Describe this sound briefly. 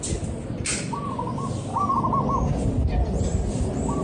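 Zebra dove singing: four short, rapidly stuttering coo phrases.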